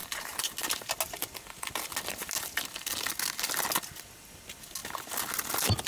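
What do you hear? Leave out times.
A cardboard box and its packaging being opened and handled: a string of short scrapes, rustles and clicks.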